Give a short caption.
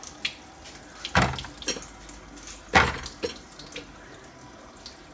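Kitchen faucet running a thin stream into a stainless-steel sink, with a few sharp clanks and knocks as a dish brush and utensil are banged against the sink and dishes.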